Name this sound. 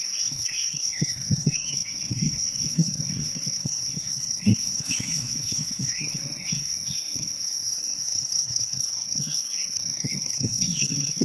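insects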